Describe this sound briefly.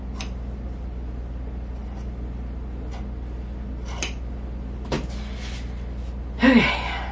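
Scissors snipping through a football jersey's fabric.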